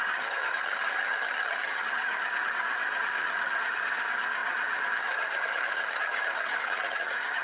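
Small 2.5-cup electric citrus juicer running, its motor spinning the reamer cone against a large lemon half pressed down onto it: a steady, even motor whir.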